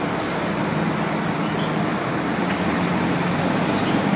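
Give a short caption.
Outdoor park ambience: scattered small bird chirps over the steady hum of distant traffic.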